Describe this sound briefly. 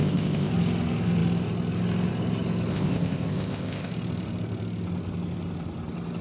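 Diesel engine of a K9 Vajra tracked self-propelled howitzer running as it drives over rough ground.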